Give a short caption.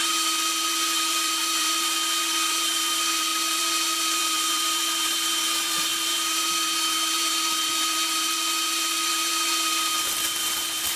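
Metal lathe starting up and running with a steady whine while taking a facing cut on an aluminium spacer held in its chuck.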